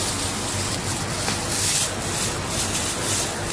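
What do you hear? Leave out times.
Thin plastic carrier bag rustling and crinkling in several handling swells as fried snacks are pulled out of it.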